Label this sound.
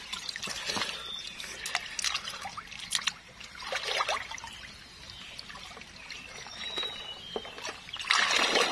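water splashing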